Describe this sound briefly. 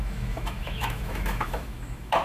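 Plastic top panel of a Polytron washing machine being handled and closed back over its control board: scattered clicks and plastic knocks.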